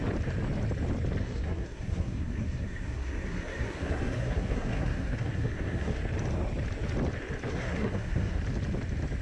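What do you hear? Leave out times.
Wind buffeting a handlebar-mounted camera's microphone and mountain-bike tyres rolling over a dirt trail at speed, with the bike clattering over bumps.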